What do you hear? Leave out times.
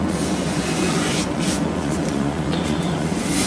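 Paintbrush bristles stroking high-gloss varnish onto a pine box, a run of soft, short rubbing strokes over a steady low hum. This is the first coat, laid on as a sanding sealer.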